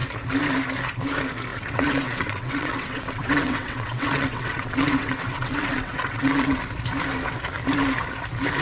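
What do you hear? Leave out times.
Brastemp Vantage top-load HE washing machine agitating its load: the wash motor hums in a steady back-and-forth rhythm of pulses while water and clothes slosh in the drum.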